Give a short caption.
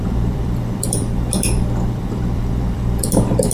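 A computer mouse clicking faintly, a dozen or so sharp clicks at irregular intervals, some in quick pairs, as shapes on a slide are selected, right-clicked and pasted.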